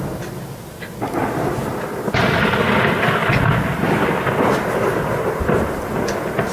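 Distant gunfire in a heavy exchange of fire: many rapid shots with long rolling echoes, densest about two and a half to four and a half seconds in, then single cracks spaced apart near the end.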